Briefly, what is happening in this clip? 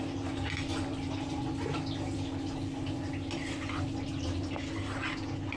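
A metal ladle stirs watery gravy in a steel kadai.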